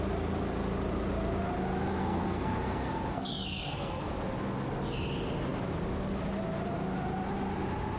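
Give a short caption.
Go-kart heard from onboard as it laps an indoor track, its motor rising and falling in pitch with speed, with several short tyre squeals through the corners.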